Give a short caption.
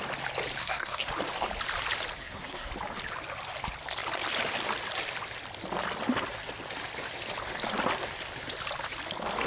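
Running water splashing and gurgling: a steady rush broken by frequent, irregular splashes.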